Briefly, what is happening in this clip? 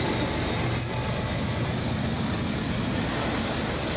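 Diesel-hauled freight train passing close by. The locomotives' engine drone comes first.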